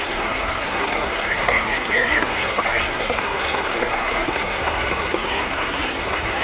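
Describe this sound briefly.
Steady running stream, with birds chirping briefly now and then over it.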